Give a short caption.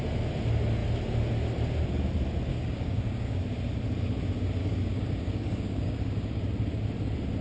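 Steady low rumble of a car engine and road noise, the engine note rising and falling gently.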